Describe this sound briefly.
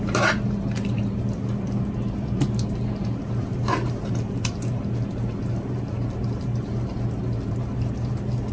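A spoon scooping thick oxtail stew out of a metal pot and onto a plate: wet slopping of gravy with a few light clinks of spoon on pot and plate.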